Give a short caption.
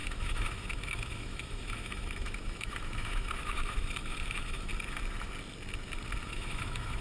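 Mountain bike riding fast down dirt singletrack: tyres crunching over packed dirt and small stones, the bike rattling, and wind rumbling on the camera microphone.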